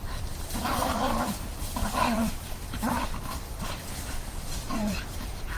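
Two terriers playing rough in dry leaf litter, one giving four short growls; the first, about half a second in, is the longest. The leaves rustle under their scuffling.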